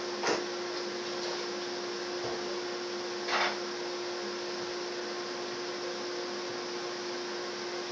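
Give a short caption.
CNC router spindle running with a steady whine over a constant hiss while a quarter-inch bit cuts the parts.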